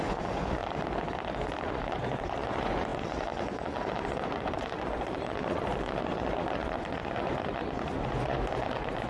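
A fireworks barrage firing without a break: dense rapid crackling and pops over a steady noisy rumble.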